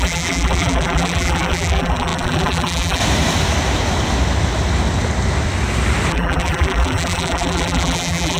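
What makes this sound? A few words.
waves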